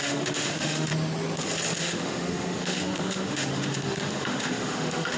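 An engine running at a steady speed, with scattered clicks and scrapes over it.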